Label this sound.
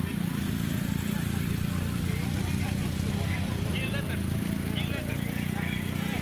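vehicle engine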